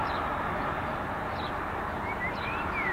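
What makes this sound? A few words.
bird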